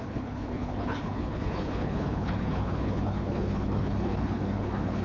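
A steady, low engine drone that grows gradually louder, with a few faint, short, high chirps in the first half.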